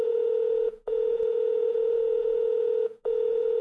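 Telephone line tone: one steady tone, broken by two brief gaps about a second and three seconds in, while a call waits to be answered.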